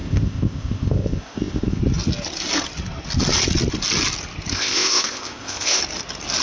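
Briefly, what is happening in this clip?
Plastic fish bag crinkling and crackling as it is handled and untied, with water sloshing and low, uneven bursts of handling noise on the microphone.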